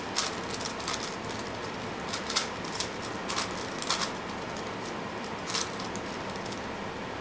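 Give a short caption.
A Rubik's 5x5 cube's plastic layers being turned by hand: irregular clicks and clacks in two flurries.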